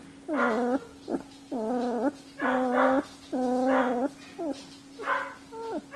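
Rough collie puppy whining in a string of short, pitched cries, about one a second, some bending up or down in pitch, over a faint steady hum.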